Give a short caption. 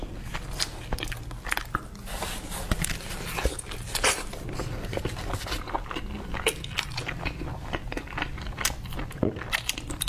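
Close-miked biting and chewing of a folded pizza slice, with many small crunches and mouth clicks.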